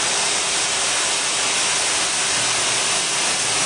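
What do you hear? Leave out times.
Friction stir welding machine at work, its rotating tool traversing a seam in an aluminium plate with a hose nozzle aimed at the tool: a steady, bright, even hiss that does not change in level.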